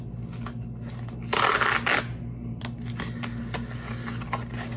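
Cardboard mailer envelope being torn open by hand: a loud ripping burst about one and a half seconds in, with small paper clicks and crinkles around it.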